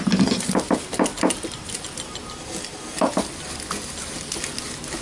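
Short metallic clicks and taps of slip-joint pliers gripping and working at the rotary hammer's steel cylinder, which is stuck in the gearbox housing: a quick run of about half a dozen in the first second and a half, then two more about three seconds in.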